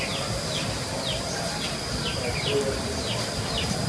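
A bird repeating a short, falling chirp about twice a second, over a steady high-pitched insect whine and a low rumble.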